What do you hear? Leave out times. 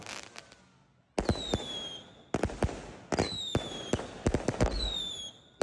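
88-shot firework cake firing: clusters of sharp bangs and crackles, several shots trailing a high whistle that falls in pitch. There are brief pauses between the volleys.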